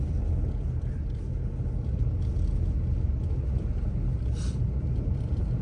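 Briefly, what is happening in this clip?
Car driving on a snow-covered road, heard from inside the cabin: a steady low rumble of engine and tyres.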